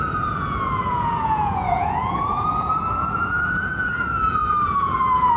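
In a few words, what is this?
siren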